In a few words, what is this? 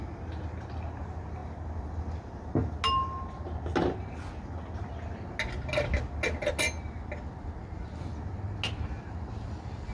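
spoon and glass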